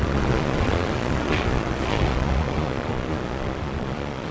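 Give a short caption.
Surf breaking in a rough inlet, with wind buffeting the microphone.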